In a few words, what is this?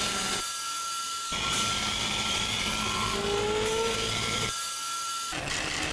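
machine noise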